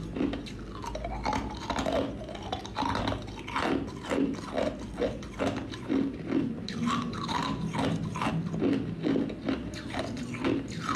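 Clear ice cubes being bitten and chewed: a rapid, uneven run of sharp crunches, a few each second.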